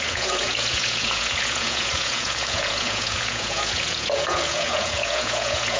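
Sliced onions and cumin seeds sizzling in mustard oil in a wok over medium-low heat, stirred with a wooden spatula, a steady crackling hiss. One sharp knock of the spatula against the pan about two-thirds of the way through.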